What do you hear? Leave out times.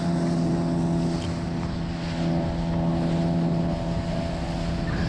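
Outboard motor on a small skiff running at a steady speed, an even drone with no change in pitch.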